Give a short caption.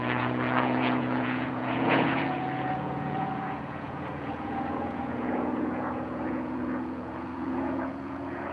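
P-51D Mustang's Packard Merlin V-12 engine in a low flyby.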